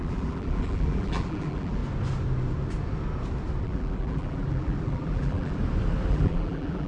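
Steady street traffic noise with a low rumble, with a few short clicks.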